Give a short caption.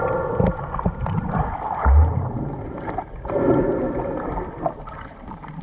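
Muffled underwater noise from a GoPro in its waterproof housing.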